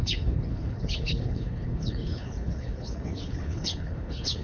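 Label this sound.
sparrow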